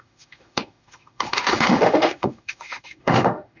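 Cellophane wrap on trading-card boxes and packs crinkling and tearing as they are opened by hand. It comes in a dense burst of about a second midway, with a shorter burst near the end.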